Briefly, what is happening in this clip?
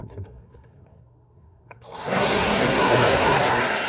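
An air blower blowing cutting particles out of the grooves of a freshly cut panel, in two blasts.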